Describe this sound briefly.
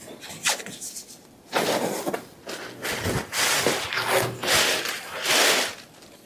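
Packing tape being peeled off a machine's housing while its loose plastic wrap rustles, in irregular tearing swells with small clicks and short pauses between pulls.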